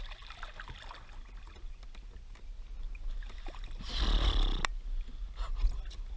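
Hooked bass thrashing and splashing at the surface beside a kayak, with a louder rush of splashing and dripping water about four seconds in as the fish is lipped and lifted out of the water.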